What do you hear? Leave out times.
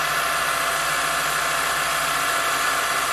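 Stepper-motor CNC milling machine running, its spindle turning a 1 mm end mill that cuts a groove in the head of a steel screw: a steady whir made of several even tones over a hiss, with no change in level.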